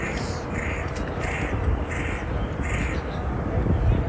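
A crow cawing faintly, five short calls evenly spaced about two-thirds of a second apart.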